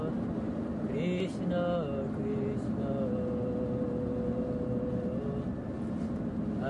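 Kirtan singing: a solo voice sings slow, long drawn-out notes that glide between pitches, with one note held for about two seconds midway, over a steady low drone.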